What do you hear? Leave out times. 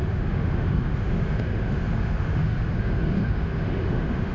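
Steady in-flight cabin noise of an Airbus A380, a low, even drone of engines and airflow heard inside the cabin, with a faint steady hum running through it.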